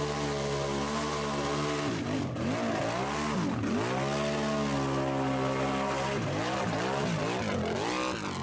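Mud-racing ATV engine held at high revs as the four-wheeler churns through a deep mud hole on oversized paddle tires; the revs sag and climb back several times as the wheels bog and break free.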